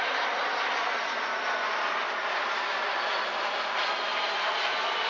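Jet engines of a Boeing 757-300 airliner on landing approach, passing low overhead with gear down: a steady, loud rush of jet noise, with a faint high whine showing near the end.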